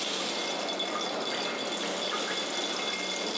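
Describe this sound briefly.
Beef striploin sizzling in hot oil in a frying pan during searing, a steady hiss.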